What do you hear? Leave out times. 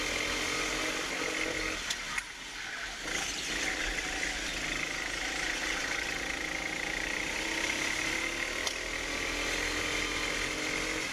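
Go-kart engine heard onboard.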